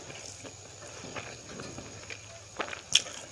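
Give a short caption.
Close-miked chewing and mouth sounds of someone eating fried fiddlehead fern and rice, with a few short sharp clicks.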